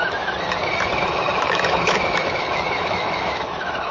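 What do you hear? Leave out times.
Axial SCX10 RC crawler's electric motor and gearbox whining, the pitch rising and falling with the throttle as it drives over crusty snow, heard from a camera mounted on the truck.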